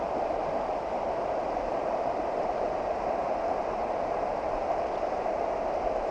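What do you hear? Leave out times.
Steady rush of a fast-flowing river current, an even, unbroken wash of moving water.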